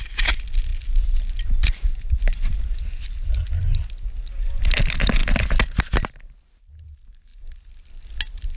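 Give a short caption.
Handling noise from a camera strapped to a running husky: a low rumble of wind and jostling with scattered sharp knocks and clicks.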